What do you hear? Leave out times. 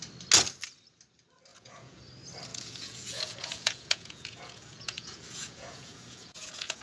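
Homemade alcohol-fuelled pipe gun (boga) firing.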